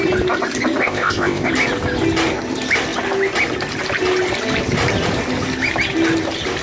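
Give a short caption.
A flock of domestic ducks, Pekins and runner ducks, quacking and calling over and over while dabbling and splashing in a tub of water.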